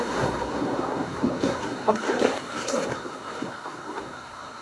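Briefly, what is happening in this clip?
A person falling overboard off the bow of a bass boat.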